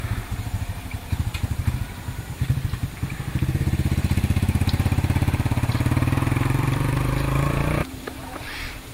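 A motor vehicle's engine running close by with a fast pulsing beat, its pitch rising steadily from about three seconds in as it accelerates, then cutting off suddenly near the end and leaving only faint background.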